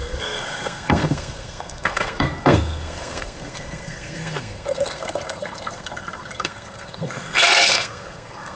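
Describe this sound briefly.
Camp cooking gear being handled: several sharp knocks and clatters of metal and wood.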